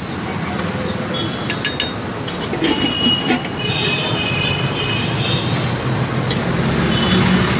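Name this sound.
spatula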